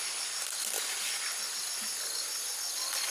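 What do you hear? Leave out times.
Countryside ambience: a steady high-pitched chorus of crickets and other insects.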